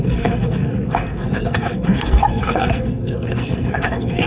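Cardboard tube handled in the hands: faint rubbing and scraping with a few light taps, the sharpest about a second in and near three seconds.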